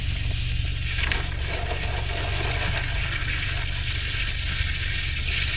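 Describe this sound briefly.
Outdoor wind buffeting the microphone: a steady low rumble under an even hiss.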